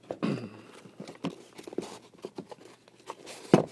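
Cardboard insert rustling and crinkling as it is pulled out of a new adidas adiPure IV soccer cleat, with scattered taps and scrapes of handling the shoe and one sharp knock near the end.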